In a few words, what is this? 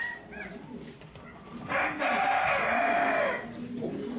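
rooster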